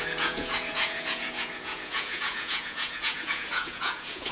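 Pug puppy panting in quick short breaths, about four a second, close by.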